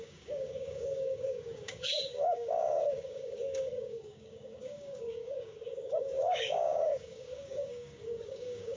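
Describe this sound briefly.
Spotted dove cooing in repeated phrases without pause, the throaty challenge call used to bait a rival male.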